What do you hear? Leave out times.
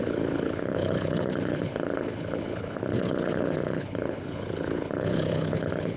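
A contented domestic cat purring close up.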